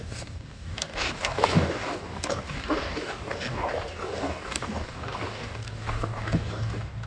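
Paddle strokes in floodwater: irregular splashes, drips and gurgles as a kayak moves along, over a low steady hum.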